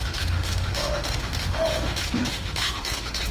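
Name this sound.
spray bottle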